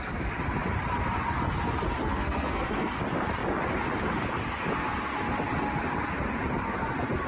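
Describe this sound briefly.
Wind buffeting the microphone over city street traffic, a steady low rumble, with a faint steady tone and a couple of brief clicks.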